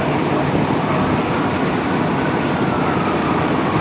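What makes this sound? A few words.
siren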